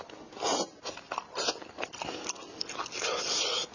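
Close-miked biting and chewing of a soft bread roll filled with purple sticky rice and cheese: a run of short, irregular mouth sounds.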